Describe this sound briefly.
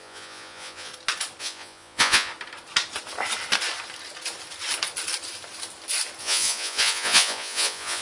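Taped paper envelope being cut open with a craft knife and pulled apart: crisp crackling and rustling of paper and tape.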